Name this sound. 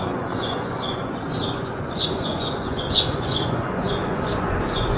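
bird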